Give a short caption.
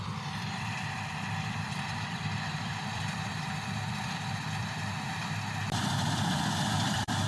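Combine harvester running steadily while it cuts and threshes a soybean crop.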